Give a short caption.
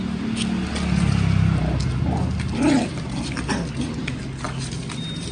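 Puppies moving about on a cardboard floor, with scattered light scratches and clicks over a steady low rumble.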